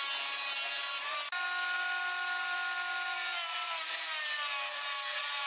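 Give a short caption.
Benchtop thickness planer running as red oak boards are fed through it: a loud, steady motor and cutterhead whine.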